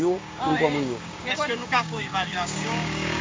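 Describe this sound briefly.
People talking.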